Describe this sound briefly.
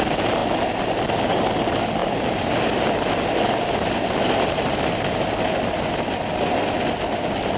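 Scooter engine running under way with heavy wind noise on the onboard microphone.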